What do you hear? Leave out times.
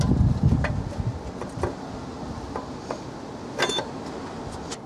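Hand tools and metal parts clinking and knocking as a hydraulic clutch slave cylinder and clutch fork are fitted and bolted up: scattered sharp clicks and taps.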